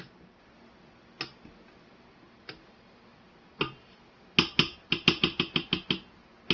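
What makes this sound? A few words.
tapping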